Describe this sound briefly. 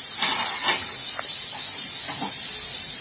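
Oil hissing steadily on a hot tawa as it heats for frying, with a few light knocks of utensils now and then.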